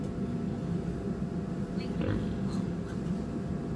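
Newborn piglets nursing on a sow, squealing briefly about two seconds in and again near the end, over a steady low hum.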